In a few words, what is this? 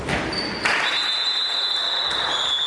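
referee whistle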